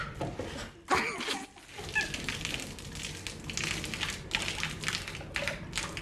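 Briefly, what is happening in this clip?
A thin stream of liquid falling from a height, splattering irregularly on paving and into a tin, with a few brief vocal sounds.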